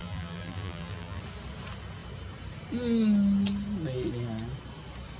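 Steady high-pitched insect drone, with a low background hum underneath. About two and a half seconds in, a short low voice-like sound is held for a moment, then wavers and fades.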